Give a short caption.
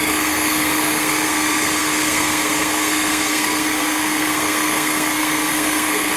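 Hot air rework station blowing steadily with a constant hum while desoldering parts from a laptop motherboard.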